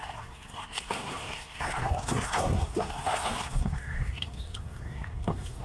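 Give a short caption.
Water splashing as fish thrash in a landing net being scooped out of the water.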